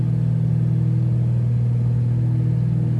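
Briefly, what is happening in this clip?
Engines of a Tecnam commuter airplane droning steadily, heard from inside the passenger cabin in flight.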